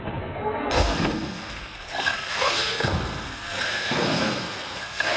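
Electric radio-control monster truck motors whining, the pitch gliding up and down with the throttle, with a few thuds of the trucks on the concrete floor and ramps.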